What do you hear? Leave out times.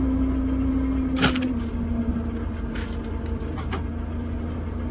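Old 12-ton six-wheel road grader's engine running steadily under load as the machine drives and grades a dirt track, with a low rumble.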